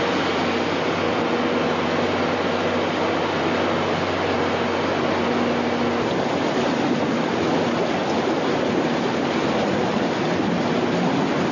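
Bobcat skid steer's diesel engine running as the machine drives: a steady, dense noise with a faint low hum under it.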